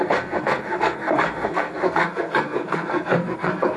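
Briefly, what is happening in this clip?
Homemade wooden hand plane shaving a small board in quick, even, repeated strokes: its first test cuts.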